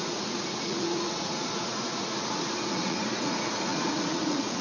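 Fukuoka City Subway 1000N-series train running, heard from inside the car: a steady rumble of wheels and air with faint traction-motor tones drifting in and out.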